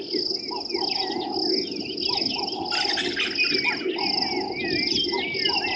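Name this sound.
birds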